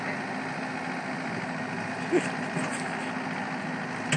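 Caterpillar 305-5D mini excavator's diesel engine running steadily while the bucket digs into chip-and-debris ground, with short knocks about two and a half seconds in and near the end.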